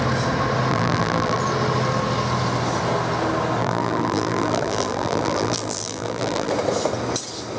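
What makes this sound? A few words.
freight train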